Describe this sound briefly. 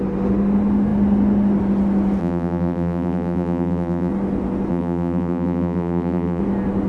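Tow boat's engine holding a steady 34 mph, a constant drone over the rush of wake and wind, its level swelling a little now and then.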